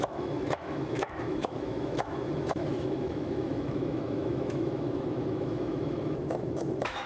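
Kitchen knife chopping bell peppers on a wooden cutting board: sharp knocks about twice a second, thinning out midway and returning near the end, over a steady background hum.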